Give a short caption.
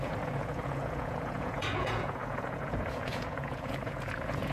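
Milk with rice and grated carrots bubbling steadily in a steel pot as gajrela cooks down.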